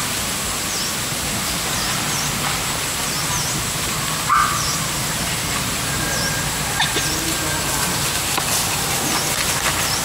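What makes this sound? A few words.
bird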